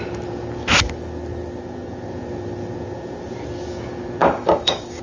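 Steady low hum with one sharp knock about a second in and three quick knocks near the end, small hard objects knocking during mask application.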